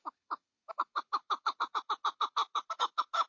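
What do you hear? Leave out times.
Chukar partridge calling: a long series of short notes that come slower and grow louder.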